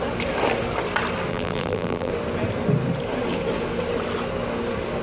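A kayak roll in harbor water: a few brief splashes and paddle knocks over water noise and a steady low hum.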